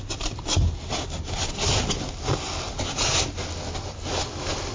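Hands pressing and sliding slabs of insulation foam into place against a backboard, bedding them into wet adhesive: soft rubbing and scraping with a few light knocks.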